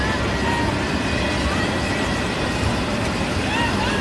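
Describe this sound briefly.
Soccer-field ambience: distant players and spectators calling and chattering, none of it clear, over a steady low background noise.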